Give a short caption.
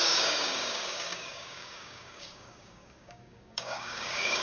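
Electric hand mixer beating a thick butter-and-sugar cream, with a steady high whine.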